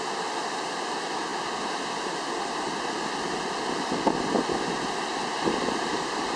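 Apikuni Falls, a tall waterfall plunging down a rock cliff, gives a steady, even rush of falling water. In the second half there are a few low thumps over it.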